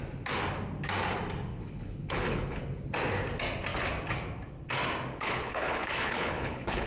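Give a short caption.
Wing Tsun wooden dummy (mook yan jong) being struck by hands and forearms: a string of sharp, irregular wooden knocks and clacks on its arms and trunk.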